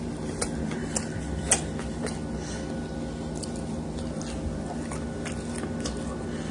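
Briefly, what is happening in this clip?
Close-up mouth sounds of a person eating street tacos: chewing.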